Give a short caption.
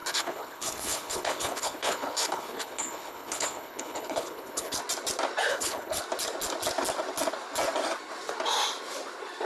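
Hand ratchet running the ring gear bolts into a differential carrier, heard as bursts of rapid clicking with pauses between bolts.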